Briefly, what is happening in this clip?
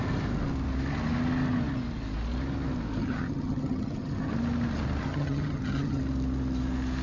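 Snowmobile engine running under way.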